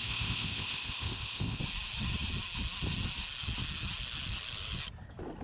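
Wind buffeting the microphone with uneven low rumbling under a steady loud hiss. The hiss cuts off suddenly about a second before the end.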